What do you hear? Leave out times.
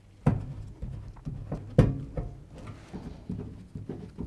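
Screwdriver driving screws into a washing machine's metal back panel: irregular small clicks, scrapes and rubbing of the gloved hand and tool.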